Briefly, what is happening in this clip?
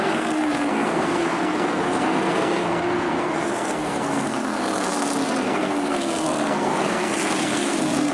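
Several stock-bodied racing truck engines running around a short oval, their pitch sweeping up and down again and again as trucks come off the turns and go past.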